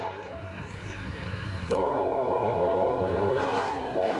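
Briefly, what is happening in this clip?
Diesel trains passing.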